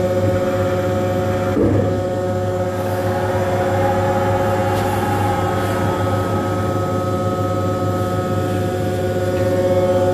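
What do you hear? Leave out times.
Reishauer RZ 362A gear grinding machine running.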